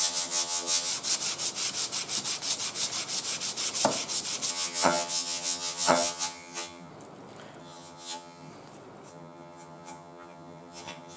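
400-grit sandpaper wrapped around a flat honing block, rubbed back and forth with oil over the face of a cast hydrostatic transmission part held in a vise, about four strokes a second, to sand scoring grooves out of the running surface. A few louder knocks come about a second apart near the end, the sanding stops about six and a half seconds in, and only a few faint clicks follow.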